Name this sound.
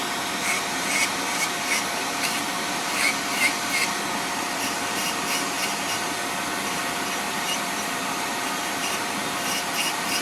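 nail drill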